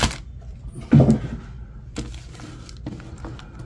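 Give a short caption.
Cardboard blaster box being handled.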